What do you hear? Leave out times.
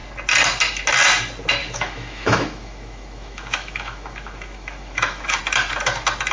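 Light metallic clinks and knocks, in two clusters, as the metal water-pump housing is handled and fitted against the engine ready for bolting.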